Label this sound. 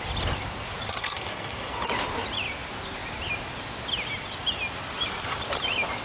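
birds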